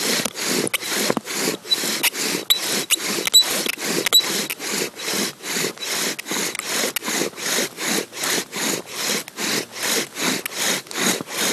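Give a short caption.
Bow drill for friction fire.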